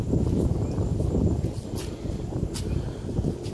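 Wind buffeting the microphone outdoors: an uneven low rumble, with a few faint sharp ticks in the second half.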